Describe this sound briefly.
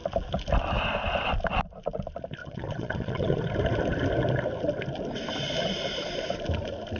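Scuba diver breathing through a regulator underwater.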